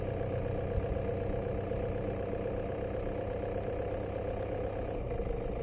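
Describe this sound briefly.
A vehicle's engine running steadily at low revs while the vehicle moves slowly along a sandy track, its low hum shifting a little a few times.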